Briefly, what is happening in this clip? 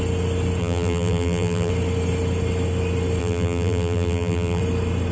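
Refrigerator running: a steady low hum with a fainter, higher steady tone over it, unchanging throughout.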